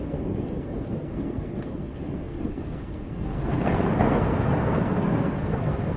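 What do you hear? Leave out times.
Steady rain with rolling thunder.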